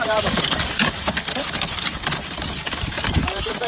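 Small wooden cart drawn by two yoked rams moving along a dirt road: scattered knocks and clicks from the cart and hooves, with one sharp click about a second in.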